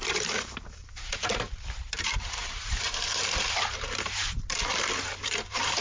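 Shovel scraping and scooping wet concrete mix in a metal wheelbarrow, along with a trowel scraping over wet concrete, in a series of rough, uneven scrapes.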